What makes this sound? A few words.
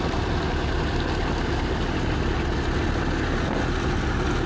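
boat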